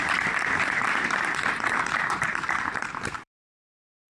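Audience applauding, many people clapping densely, which cuts off suddenly about three and a half seconds in.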